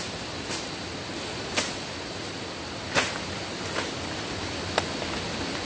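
Footsteps crunching through dry leaves and undergrowth as a person climbs a brushy slope, with about six sharp snaps and swishes of stems and leaves over a steady hiss.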